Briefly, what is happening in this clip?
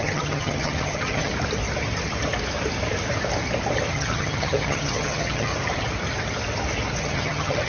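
Steady rain falling: a continuous even hiss with occasional sharp ticks of drops striking something.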